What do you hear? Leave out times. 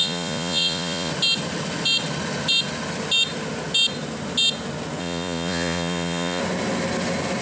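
Kubota tracked combine harvester's diesel engine running steadily under load as the machine crawls through deep, soft mud.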